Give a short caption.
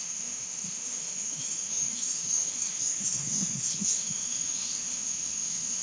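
Steady, high-pitched drone of insects calling in the grass, unbroken throughout.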